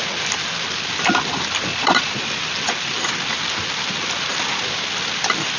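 Raw beef chunks being handled by hand in a bowl and dropped into an aluminium pressure cooker, a few short knocks and wet handling sounds, the loudest about two seconds in, over a steady faint hiss.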